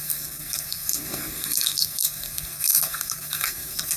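Yellow insulating layer being peeled off the windings of a small switch-mode power-supply transformer: faint crackling with scattered sharp ticks, the loudest bunched about two and three seconds in.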